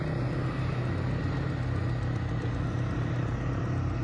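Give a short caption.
ATV (quad bike) engine running steadily at trail-riding pace, heard from on board.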